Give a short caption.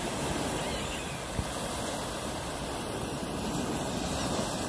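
Small ocean waves breaking and washing up a sandy beach in a steady, slowly swelling rush, with wind on the microphone. A few faint gull calls come through now and then.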